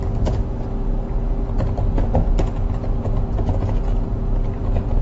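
Typing on a computer keyboard: a quiet run of quick, irregular key clicks.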